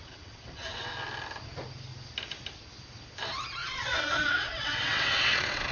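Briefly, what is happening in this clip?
Water running from an outdoor tap into a plastic basin, with small knocks and splashes of a cloth being washed.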